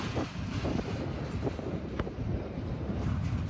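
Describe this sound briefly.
Double-stack intermodal freight train of articulated container well cars rolling past: a steady low rumble of steel wheels on rail, with sharp clanks and clicks now and then.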